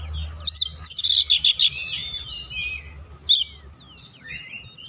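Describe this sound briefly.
Male oriental magpie-robin singing loudly and continuously: long, varied phrases of quick whistles, slurred notes and chirps, broken by short pauses.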